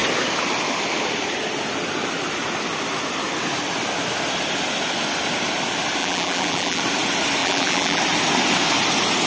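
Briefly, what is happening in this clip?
Small creek waterfall: the steady rush of falling and flowing water.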